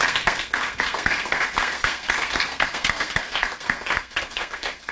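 Audience applauding with dense, irregular hand claps that thin out and stop near the end.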